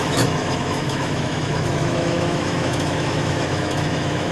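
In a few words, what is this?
backhoe engine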